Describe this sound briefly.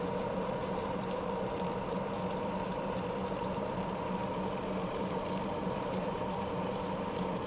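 Monarch engine lathe taking a heavy roughing cut in a steel bar (taken for 1018 cold-rolled) with a carbide LNMX insert under flood coolant.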